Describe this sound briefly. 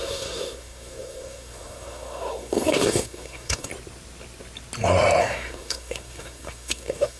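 A person eating hot yellow stingray soup: breathy slurps of broth from a spoon, wet chewing and lip-smacking clicks.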